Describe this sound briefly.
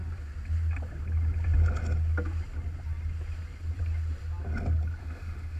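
Water rushing and splashing along the hull of an Alberg 30 sailboat under sail, with wind buffeting the microphone as a steady low rumble.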